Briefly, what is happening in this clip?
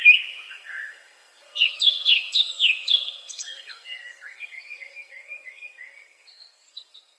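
Birdsong.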